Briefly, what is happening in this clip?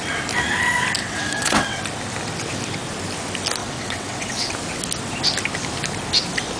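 Cat biting and chewing cat grass.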